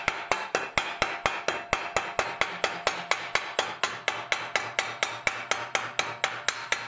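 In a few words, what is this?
hammer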